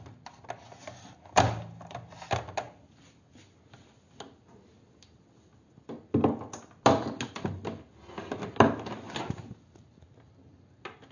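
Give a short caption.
Handling noise: two flurries of sharp clicks and knocks, hard plastic being touched and moved by hand.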